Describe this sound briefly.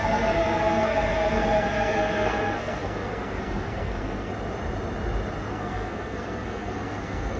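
Seoul Subway Line 4 electric train running through the station without stopping.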